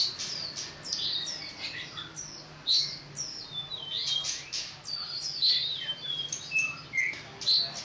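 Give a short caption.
Caged songbirds singing and chirping without pause: a busy run of quick whistles, trills and short chirps, several birds at once, over a faint low hum.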